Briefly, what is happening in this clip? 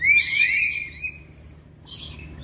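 A group of lories calling.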